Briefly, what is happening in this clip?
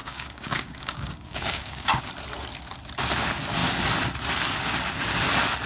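Wrapping paper being rustled and crumpled by hand.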